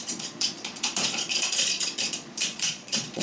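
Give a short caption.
Elastic food-grade rubber meat netting rubbing and scraping against a white plastic tube as it is stretched over it by hand.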